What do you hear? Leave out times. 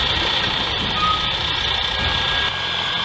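Railroad grade crossing warning bell ringing steadily as the crossing gates start to come down, the sign that a train is approaching.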